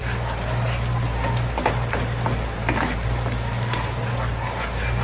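Ground onion-tomato masala paste sizzling in hot oil in a pan as a spatula stirs it, with a few sharp scrapes and taps of the spatula against the pan a little past the middle. A steady low hum runs underneath.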